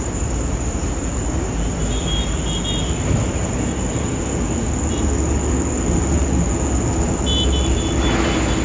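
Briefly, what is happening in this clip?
Steady outdoor evening background: a low rumble under a continuous high-pitched cricket trill.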